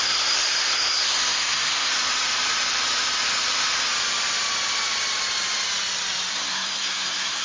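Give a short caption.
Power drill running with a continuous whine.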